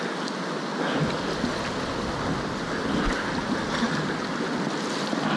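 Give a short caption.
River water rushing and splashing around a whitewater kayak, with paddle-stroke splashes and wind on the microphone.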